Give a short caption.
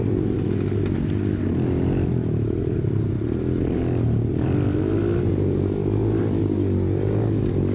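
Onboard sound of a 110 pit bike's small single-cylinder four-stroke engine being ridden hard on a trail, its pitch rising and falling continually as the throttle is worked through the turns.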